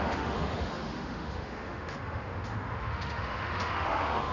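Street traffic passing: a steady rushing noise that starts suddenly and swells again about four seconds in as another vehicle goes by.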